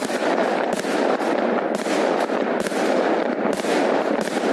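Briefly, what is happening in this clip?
Fireworks going off in a continuous barrage: many aerial bursts bang and crackle over one another without a break.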